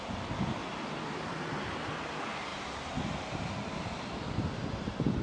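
Wind rushing over the microphone: a steady hiss that swells a little around one and a half seconds in, with low buffeting thumps near the end.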